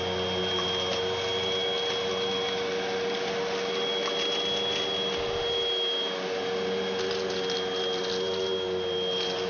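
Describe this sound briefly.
Hoover WindTunnel 12-amp upright vacuum cleaner running on carpet with a steady whining hum.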